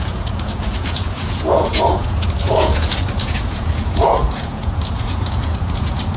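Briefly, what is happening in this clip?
Dog whimpering.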